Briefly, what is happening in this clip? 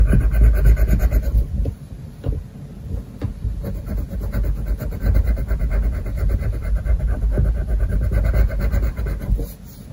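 Coloured pencil shading on sketchbook paper: quick back-and-forth strokes in long runs.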